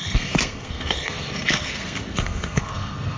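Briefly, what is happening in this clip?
An oriental pied hornbill's bill tapping and knocking against the camera: about a dozen sharp, irregular taps.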